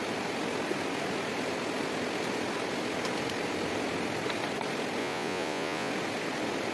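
Steady rushing of flowing water, like a nearby stream. A few faint clicks of rocks being set against other rocks in mud sound over it, the sharpest just under five seconds in.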